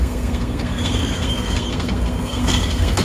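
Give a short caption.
Ride inside the upper deck of a KMB double-decker bus on the move: the diesel engine runs steadily under load while panels and fittings rattle and creak with frequent short knocks.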